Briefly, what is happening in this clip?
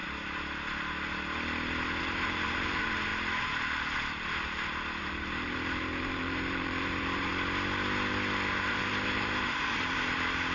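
Honda XR650 single-cylinder four-stroke dirt bike accelerating at speed.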